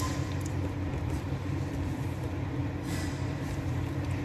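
A steady low machine hum, with a few faint clicks and rustles of crimping pliers pressing insulated spade connectors onto speaker wire near the start and about three seconds in.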